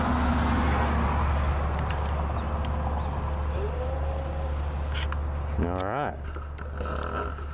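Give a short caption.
A truck driving past on the road.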